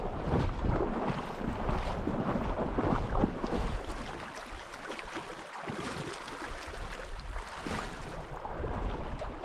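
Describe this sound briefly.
Shallow river water rushing through a riffle, with splashing as a person wades through it towing a loaded canoe on a rope.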